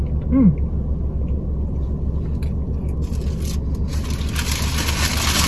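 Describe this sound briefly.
Chewing a mouthful of lamb shawarma wrap.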